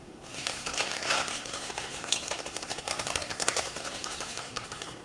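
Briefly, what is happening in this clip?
Bag of sesame seeds shaken over a rice bowl.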